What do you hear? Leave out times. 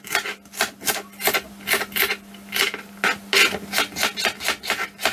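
Chef's knife chopping celery on a plastic cutting board.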